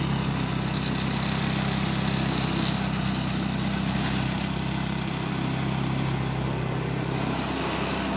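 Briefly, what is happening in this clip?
Small gasoline engine of a homemade remote-control snow blower, running steadily as the machine clears snow.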